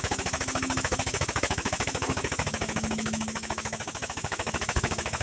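The motorised power unit of a homemade 50-ton hydraulic press running with a rapid, even pulsing clatter, about twenty beats a second, while the ram pushes a rusted packer wheel off its shaft without heat.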